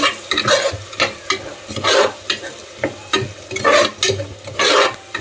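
Steel spoon stirring and scraping thick egg masala in an aluminium pot: repeated scraping strokes, a little over one a second, over a light frying sizzle.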